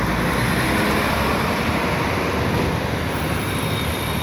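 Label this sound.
traffic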